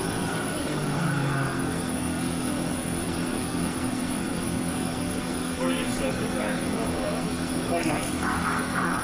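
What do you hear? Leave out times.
Becker oil-lubricated rotary vane vacuum pump on a variable-frequency drive starting up: its motor hum rises in pitch.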